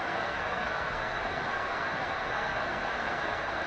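Steady fan noise with a faint high tone running through it, picked up by the HDZero goggle's built-in microphone, the sound of the goggle's own cooling fan.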